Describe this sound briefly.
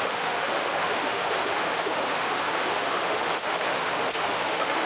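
Stream water flowing with a steady, unbroken rush.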